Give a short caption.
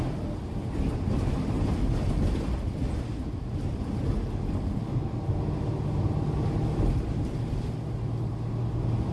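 Cummins ISL9 diesel engine of a New Flyer Xcelsior XD40 transit bus idling steadily, a low hum with a faint higher whine above it, with no HVAC running.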